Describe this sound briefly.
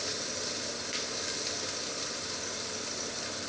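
Steady hiss of fat heating in a cast-iron frying pan with its lid on.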